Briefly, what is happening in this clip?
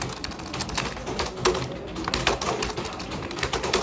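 Fast typing on a desktop computer keyboard: rapid runs of key clicks.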